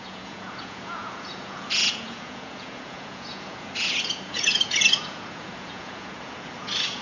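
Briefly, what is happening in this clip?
White-cheeked starlings calling.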